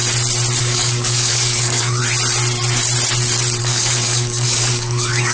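Clear plastic packaging bag crinkling and rustling as it is pulled open and handled, with many small crackles, over a steady low hum.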